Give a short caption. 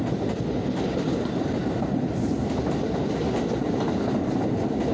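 New York City subway train pulling out and running past along the platform track: a steady rumble of steel wheels on rail with clattering over the rail joints.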